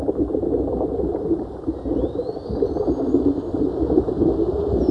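Ambient soundtrack: a dense, low rumbling noise with faint high whistles that glide up and down in pitch, one a little after halfway and another near the end.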